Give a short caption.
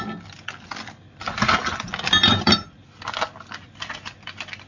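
Kitchen knife slicing garlic cloves on a plastic cutting board.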